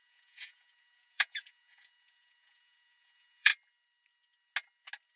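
Scattered light clicks, taps and scrapes from handling a PVC pipe and a primer can's dauber lid while purple primer is dabbed onto the pipe end; the sharpest click comes a little under three and a half seconds in.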